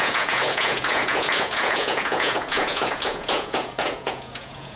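A small audience applauding: many hand claps close together that thin out and die away about four and a half seconds in.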